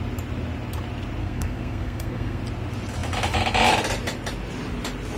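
Handling noise over a low steady hum: a few faint clicks, then a rustling rattle from about three seconds in and again near the end, as the recording phone is moved from the monitor to the workbench.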